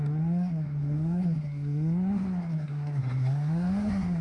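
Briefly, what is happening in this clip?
A car engine revving up and falling back again and again as the car slides around on wet tarmac.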